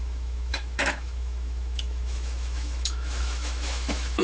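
A few light clicks and taps as things are handled on the table, the sharpest about a second in, then one short, louder noise near the end.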